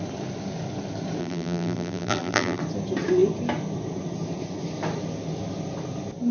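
Wooden spoon stirring a pot of potato and meat stew that is sizzling over a gas burner, under a steady low rush. About two seconds in, a metal lid is set on the aluminium pot with a couple of sharp clinks, followed by a few lighter knocks.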